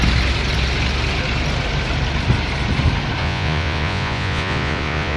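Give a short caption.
A vintage saloon car drives slowly past close by on cobbles.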